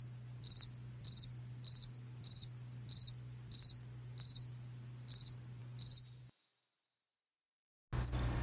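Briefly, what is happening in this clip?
Crickets chirping.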